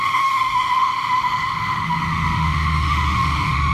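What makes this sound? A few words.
tire squeal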